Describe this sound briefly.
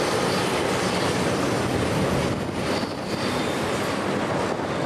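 Double-stack intermodal freight train rolling past close by on curving track: a steady rumble and rattle of steel wheels on rail, with faint high wheel squeal now and then.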